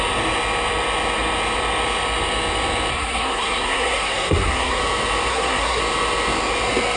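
Chicago Electric heat gun running steadily on low speed, blowing hot air onto a wire splice to shrink the tubing over it. A few short clicks, the sharpest about four seconds in.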